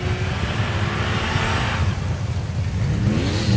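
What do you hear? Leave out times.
Jeep Cherokee XJ engine revving under load as it climbs a steep, loose pea-stone hill.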